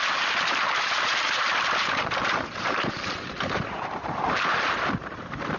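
Wind rushing over the phone's microphone on a moving motorcycle, a loud rushing noise that surges and briefly dips a few times, most clearly around two and a half seconds in and near the end.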